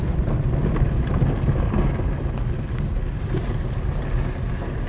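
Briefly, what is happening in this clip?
Steady low rumble of a car moving slowly, with wind on the microphone.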